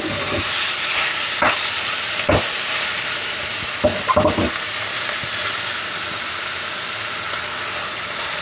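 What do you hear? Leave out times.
Bone-in chicken thighs sizzling as they fry in a hot pan with tomatoes, the sizzle slowly dying down.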